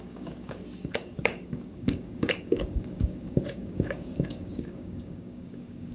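Silicone spatula scraping a thick cream-cheese and ricotta berry mixture out of a glass bowl into a ceramic baking dish: faint wet squelches with light clicks and taps, a few a second, thinning out near the end.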